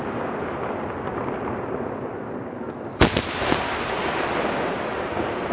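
Aerial firework shells at a display, heard over a steady noisy rumble. A single loud, sharp shell burst comes about three seconds in, followed by a few smaller reports and scattered pops.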